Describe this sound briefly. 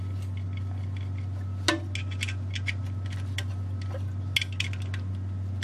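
Metal hand tools clinking: a socket and ratchet wrench handled under the truck, giving scattered sharp clinks in short clusters over a steady low hum.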